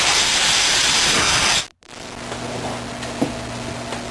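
Short blast of compressed air hissing into a carburetor well-plug bore to clean it out; the hiss lasts about two seconds and cuts off sharply.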